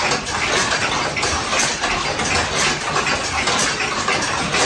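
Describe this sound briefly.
Mechanical pendulum wall clocks ticking faintly, a Howard Miller Jennison among them, with several clocks' ticks overlapping unevenly.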